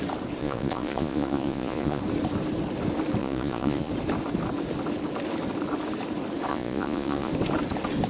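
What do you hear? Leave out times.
Mountain bike rolling fast on a sandy dirt track: steady tyre noise with many small clicks and rattles from the bike jolting over bumps, and wind on the microphone.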